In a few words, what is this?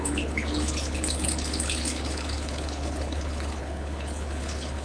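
dripping liquid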